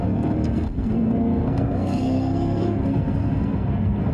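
Maserati GranTurismo S's 4.7-litre V8 with factory sport exhaust, heard from inside the cabin pulling under acceleration, its pitch climbing. About a second in there is a brief break as the F1 automated gearbox shifts up.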